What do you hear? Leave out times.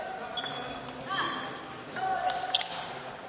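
Table tennis balls being struck, sharp irregular clicks of ball on bat and table from several tables at once, over a hubbub of voices.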